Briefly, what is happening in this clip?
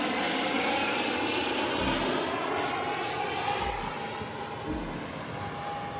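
An ATR 72-600 turboprop airliner on approach passes low and close.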